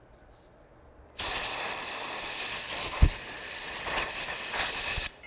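Compressed-air blow gun hissing steadily for about four seconds, starting and stopping abruptly, as it blows residual oil and dirt off an automatic transmission clutch part. A brief knock sounds about halfway through.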